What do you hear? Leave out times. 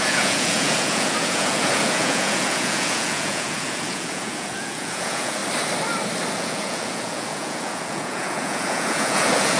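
Ocean surf breaking and washing up a sandy beach, swelling and easing in waves, with wind buffeting the microphone.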